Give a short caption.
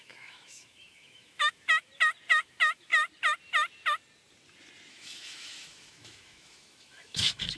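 Wild turkey yelping.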